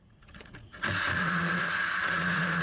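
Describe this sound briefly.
Mini electric chainsaw running in bursts as it cuts through thick woody shrub branches.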